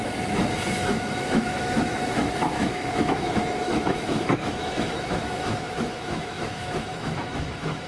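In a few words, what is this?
steam train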